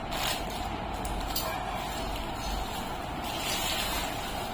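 Plastic packaging and a plastic bag rustling and crinkling as they are handled, over a steady background hiss.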